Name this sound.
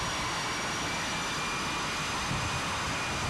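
jet engine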